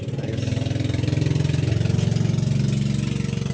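A small engine running steadily, growing louder about a second in.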